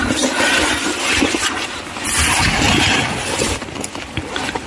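Scuffing and scraping of body and clothing on rock and loose dirt as someone crawls down through a narrow cave passage, with a few small knocks of stones and gravel shifting.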